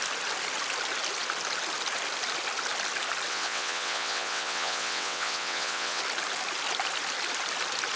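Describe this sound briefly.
Stream water rushing steadily over rocks, an even hiss with no breaks.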